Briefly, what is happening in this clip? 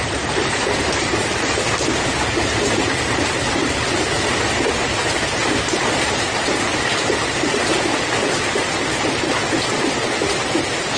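Steady rain falling: an even hiss made of many small drop impacts, with no let-up.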